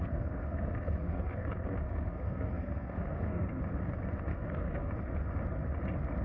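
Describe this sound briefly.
Wind buffeting the microphone of a bicycle-mounted GoPro camera while riding, a steady loud low rumble that sounds muffled, with little treble.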